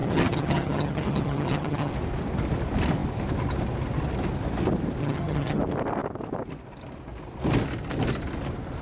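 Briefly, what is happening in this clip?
Steady engine and road noise of a moving vehicle, with scattered knocks and rattles.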